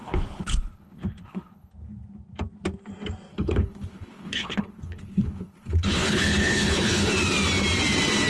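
Power drill driving a screw through a long screw-holding extension bit. First come a few light clicks and knocks of handling. About five and a half seconds in, the drill runs for about four seconds with a whine that slides down in pitch.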